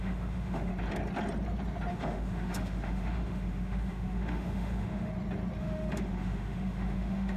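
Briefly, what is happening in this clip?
Hitachi UH081 hydraulic excavator's diesel engine running steadily as it loads soft sand into a tipper truck, with frequent sharp clanks and knocks over the drone.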